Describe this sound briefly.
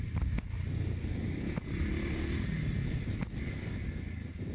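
1983 Husqvarna TC 500 motocross motorcycle engine running hard under throttle.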